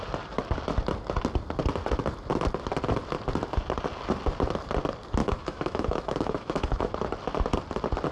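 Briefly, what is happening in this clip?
Star mine fireworks barrage.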